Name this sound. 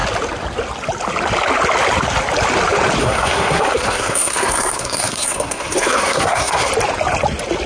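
waves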